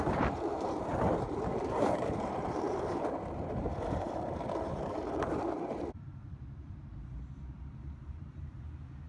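Skateboard wheels rolling fast over rough asphalt: a loud, steady rolling rumble with scattered clicks from small bumps and cracks. About five and a half seconds in it cuts off suddenly, leaving a quieter low rumble.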